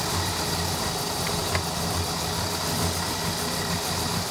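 Freshly built engine of a 1985 Chevrolet K10 pickup idling steadily during its break-in period, with the initial timing just set to about 12 degrees.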